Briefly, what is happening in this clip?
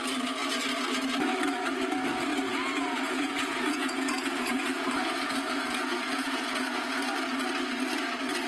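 Many large cowbells (cencerros) worn by masquerade dancers, clanging together in a dense continuous jangle.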